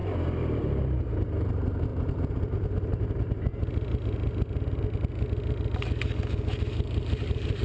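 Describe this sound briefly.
Arctic Cat snowmobile engine revving up and down over and over while riding.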